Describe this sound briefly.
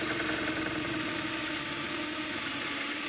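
Cordless drill motor running steadily, driving a toolpost drill on a mini lathe as a short 5 mm drill bit bores a cross hole through a brass handle.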